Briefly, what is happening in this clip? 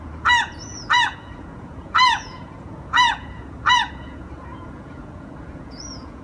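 Gulls calling.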